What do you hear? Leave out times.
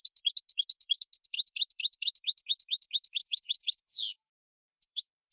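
European goldfinch singing.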